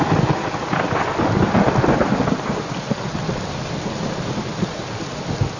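Heavy rain with rolling thunder, the low rumble strongest in the first half and slowly fading.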